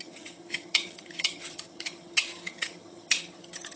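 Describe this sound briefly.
Irregular sharp clicks and snips of a thin wooden stick being cut and shaved down by hand around a notch, thinning it into a model aeroplane's propeller shaft.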